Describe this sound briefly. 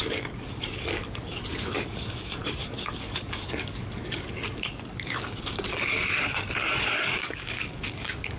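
Close-up crunching and chewing of thin, crisp potato chips eaten with a soft cheesy dip: irregular sharp crunches and crackles.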